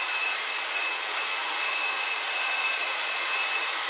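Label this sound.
hair dryer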